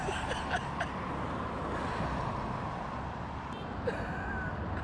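1985 Honda Elite 150 scooter's single-cylinder four-stroke engine running steadily as the scooter is ridden around.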